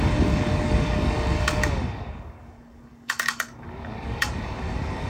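Small battery-powered clip-on fan blowing, then switched off and winding down about one and a half seconds in. Its control button clicks a few times, and the fan starts spinning up again near the end.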